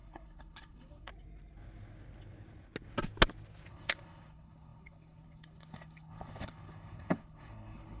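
A few sharp clicks and knocks of metal parts being handled, as the aluminium transmission case in its metal basin is touched and moved, the loudest about three seconds in, over a faint steady low hum.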